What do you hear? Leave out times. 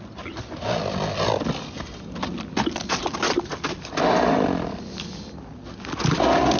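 Chestnut Arabian stallion moving loose on sand.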